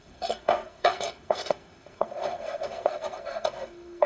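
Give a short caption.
Chef's knife chopping fresh cilantro on a wooden cutting board: a few separate sharp knocks of the blade on the board.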